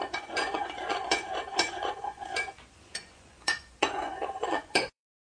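Metal spoon stirring a drink in a glass measuring cup, clinking rapidly and repeatedly against the glass. The clinks thin out for about a second, pick up again, then the sound cuts off abruptly near the end.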